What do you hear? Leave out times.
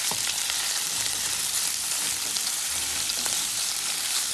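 Diced raw chicken breast frying with onions, garlic and ginger in hot oil in a non-stick pan, with a steady sizzle. A wooden spatula stirs it, knocking and scraping against the pan now and then.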